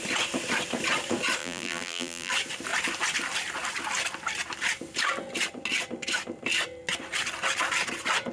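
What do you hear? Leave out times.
Eggs sizzling in hot oil and spice paste in a steel wok.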